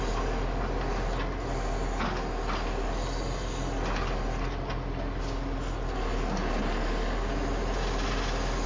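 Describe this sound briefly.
Timber truck's engine running steadily while its loading crane handles logs, with wood knocking and scraping against wood.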